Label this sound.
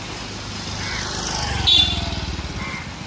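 motor scooter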